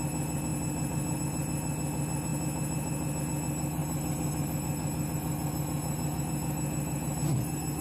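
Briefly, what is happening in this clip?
Candy Grand'O Vita front-loading washing machine on its 400 rpm final spin with a duvet load: a steady motor and drum hum.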